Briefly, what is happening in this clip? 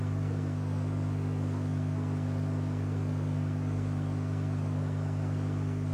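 Steady low electrical hum made of several unchanging tones over a faint hiss, with no change in level.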